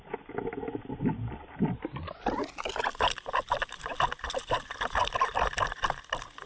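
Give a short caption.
A hooked sea trout thrashing on a trolling line, heard through an underwater camera being jolted on the line: dense, irregular knocking and rattling with watery gurgles. The racket starts suddenly as the fish takes the lure.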